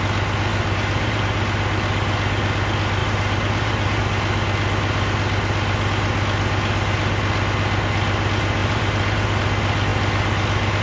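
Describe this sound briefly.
2013 Detroit DD13 inline-six diesel engine catching and briefly revving as it starts.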